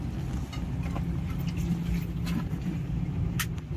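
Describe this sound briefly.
Motor traffic on the road close by.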